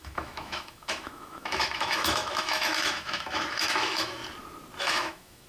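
Katz-Moses non-deflection stop block being fitted into the T-track of a miter gauge's sacrificial fence: a run of small metallic clicks and rattles, busiest in the middle of the stretch.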